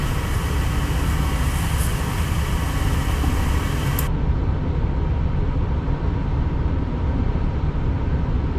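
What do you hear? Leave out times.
Steady low diesel engine rumble heard inside a stationary heavy truck's cab.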